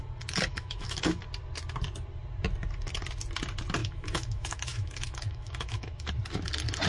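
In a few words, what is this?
plastic packaging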